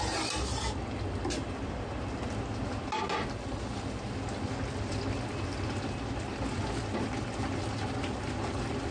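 A metal spatula stirring, scraping and knocking against a stainless steel wok of seafood simmering in sauce, with a handful of sharp clanks, the loudest about three seconds in, over a steady low bubbling.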